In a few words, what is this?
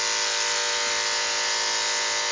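hair clippers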